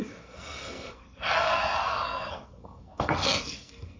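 A man breathing hard through his mouth from the burn of a Carolina Reaper pepper. A faint breath is followed by a louder, long hissing breath of about a second, then a short sharp gasp near the end.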